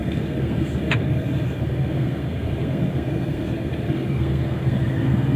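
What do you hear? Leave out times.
Airliner cabin noise during taxi: the jet engines running at low taxi power as a steady low rumble.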